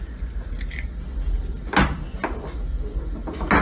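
Sharp blade cutting through a plastic macro airline on a small wooden block, with the blade and hands knocking on the wood: a few short, sharp clicks and knocks, the loudest near the end.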